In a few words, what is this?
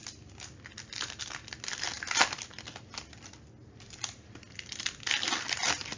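card pack wrapper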